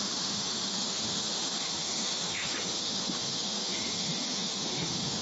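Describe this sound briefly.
Steady high-pitched chorus of insects.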